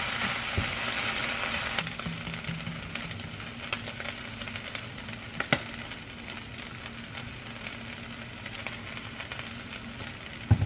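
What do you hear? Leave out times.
Rice and diced vegetables sizzling in a nonstick frying pan, stirred and scraped with a silicone spatula that knocks against the pan now and then.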